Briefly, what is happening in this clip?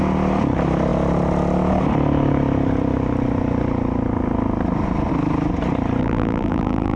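Motorcycle engine revving as it rides, its pitch climbing and dropping again and again in steps as it works through the gears, with wind rumble on the microphone. The engine note eases off and drops in level a little past the three-quarter mark.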